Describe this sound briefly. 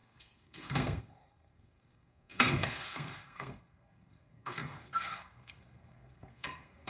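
A metal fork scraping and clinking against a stainless steel frying pan as spaghetti is tossed and turned in its tomato sauce, in irregular spells with short quiet gaps between.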